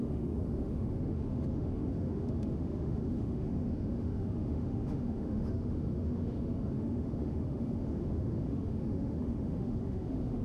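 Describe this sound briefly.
Airbus A330-300 cabin noise heard from a window seat during descent: a steady low drone of engines and airflow over the fuselage.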